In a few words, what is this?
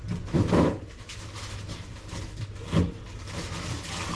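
kitchen cupboard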